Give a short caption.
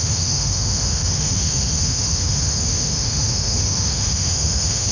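Steady, unbroken high-pitched drone of an insect chorus, with a low rumble underneath.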